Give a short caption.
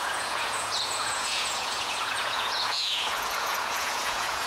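Birds chirping and calling.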